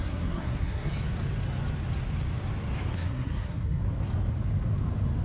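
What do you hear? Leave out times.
Steady low rumble of street traffic, with a few separate sharp knocks of a cleaver chopping roast pork on a wooden chopping block.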